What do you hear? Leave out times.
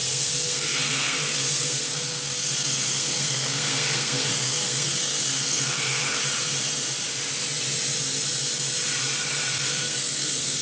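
CNC mill cutting tough pitch copper with a small carbide corner-radius end mill (NS Tool DHR237R) spinning at 12,000–14,000 rpm. A steady hiss of oil mist spray is heard.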